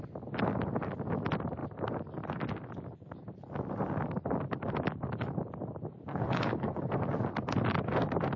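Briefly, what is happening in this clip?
Wind buffeting the microphone: a rough, uneven rumble that swells and drops in gusts, with scattered thumps.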